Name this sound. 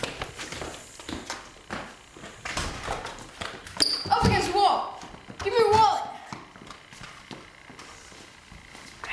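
scuffling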